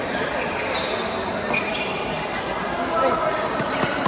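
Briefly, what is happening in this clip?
Badminton rackets striking shuttlecocks, a few sharp hits, with gliding squeaks of court shoes on the floor, in an echoing hall full of players' voices.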